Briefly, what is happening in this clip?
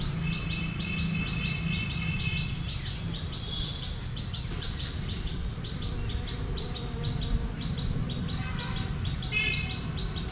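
Birds chirping and singing, with short repeated notes, trills and rising whistles, over a steady low background rumble.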